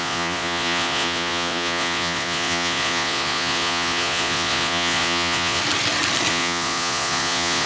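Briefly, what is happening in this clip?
G-scale model train rolling along garden track, heard from on board the caboose: a steady rattle of wheels on rail with frequent small clicks and a faint steady whine.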